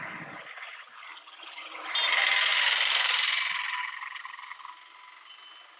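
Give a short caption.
Road traffic noise.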